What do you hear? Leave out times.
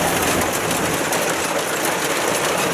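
Kubota DC93 rice combine harvester working in the field: its diesel engine running steadily under load, with a continuous dense mechanical clatter from the cutting and threshing machinery.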